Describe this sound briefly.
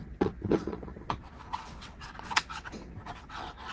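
Hands rummaging through camera accessories in a hard-shell case: scattered clicks, taps and rustling of small plastic parts and cable against the compartment dividers, with a few sharper knocks.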